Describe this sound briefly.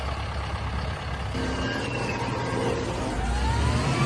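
Heavy-vehicle engine sound running steadily, with a gritty noise underneath and pitch that glides slowly up and down in places.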